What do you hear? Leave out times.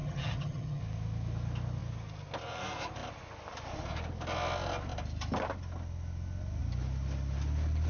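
Engine of a modified Jeep JK Wrangler rock crawler revving up and down in repeated bursts as it climbs a steep boulder ledge, with occasional sharp knocks.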